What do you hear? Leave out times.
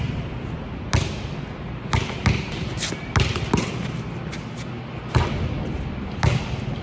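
Basketball dribbled on a concrete court: sharp bounces at an irregular pace, sometimes in quick runs, with a low steady rumble underneath.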